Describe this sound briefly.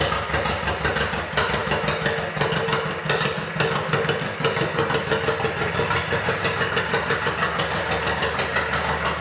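Honda Shadow Spirit 1100's V-twin engine running at a steady idle, with an even, fast-pulsing exhaust note.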